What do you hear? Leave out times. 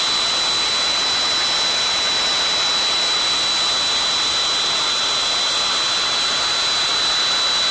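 CNC router spindle running at high speed with a steady, high-pitched whine as its bit mills a foam block, carving out a sphere.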